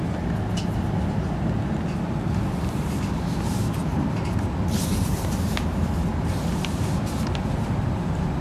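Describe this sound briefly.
Steady low rumble of an ICE high-speed train carriage while running.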